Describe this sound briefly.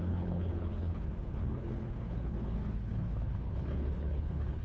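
Honda ADV160 scooter's single-cylinder engine running steadily while riding.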